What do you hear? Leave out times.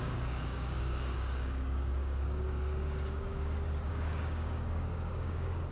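Tata 1613 container truck's diesel engine running steadily on the road, a deep rumble with road and tyre noise over it.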